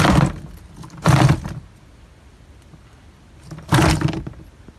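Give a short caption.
Pine-bark chip substrate clattering and scraping against a plastic tub as a rough-scaled plated lizard shakes and thrashes a Djungarian hamster held in its jaws. It starts with faint scuffling.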